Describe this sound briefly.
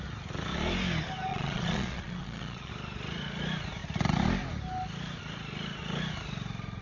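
Motorcycle engine revving, its pitch rising and falling several times.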